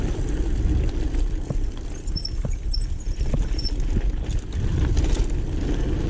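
Mountain bike rolling down a dirt trail: steady low tyre rumble and wind buffeting on the chest-mounted camera's microphone, with scattered small knocks and rattles from bumps in the trail.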